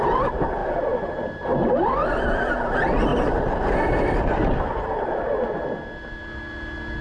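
Electric RC monster truck's brushless motor whining up and down in pitch as the throttle is worked, over the noise of tyres on the ground; for the last couple of seconds it settles into a steadier, quieter whine.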